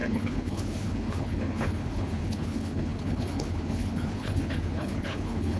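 Dog panting while its ear hair is worked on, with quick faint clicks from the groomer's scissors and forceps, over a steady low hum.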